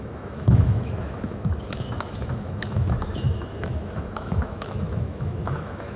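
Table tennis rally: the celluloid ball clicking off rubber paddles and the table in quick, uneven succession, starting with a sharp knock about a second in, with a few short high squeaks among the clicks.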